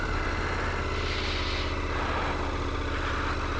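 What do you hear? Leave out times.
KTM 1290 Super Adventure's V-twin engine running at low, steady revs, its note even throughout.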